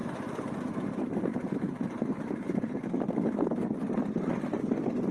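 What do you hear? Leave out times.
A small engine running steadily at low speed.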